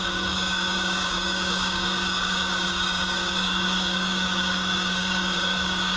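CNC lathe boring a steel part with a KM50 boring bar and carbide insert under flood coolant. The spindle and cut give a steady tone over the spray of coolant.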